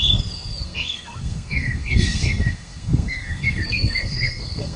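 Birds chirping in runs of short, quick notes, with a thin higher whistle in the middle, over an uneven low rumble.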